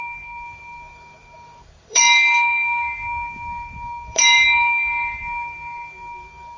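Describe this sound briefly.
A bell tolling slowly.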